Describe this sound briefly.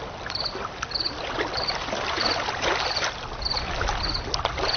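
Gentle surf: small waves washing in and easing off in slow swells.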